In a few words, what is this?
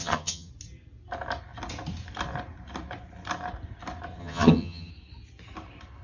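cat toy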